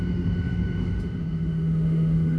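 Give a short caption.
Cabin noise of a Boeing 737-800 taxiing, its CFM56-7B engines at idle: a steady low rumble and drone with a thin high whine.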